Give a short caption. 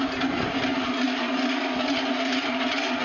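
Many large cowbells (cencerros) clanging together in a dense, unbroken din, without let-up.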